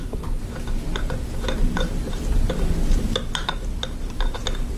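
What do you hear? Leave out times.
Irregular light metallic clicks and ticks of a cut-down 6 mm Allen key in a socket being turned by hand, threading the damper-tube bolt into the bottom of a motorcycle fork slider.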